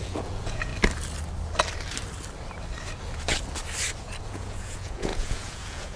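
Soil and small stones being pulled back into a hole with a pickaxe and pressed down by hand: scattered scrapes and a handful of short knocks about a second apart.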